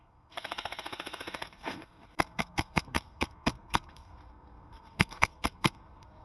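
Wolverine MTW HPA airsoft rifle firing. A fast, even burst comes about half a second in, then strings of sharp single shots, about five a second, in three groups.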